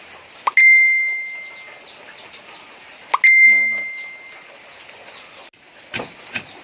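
Two clear ringing dings about two and a half seconds apart, each opening with a short rising note and dying away over about a second. Then, near the end, a wooden pestle pounding stream crabs in a wooden mortar, about four strikes a second.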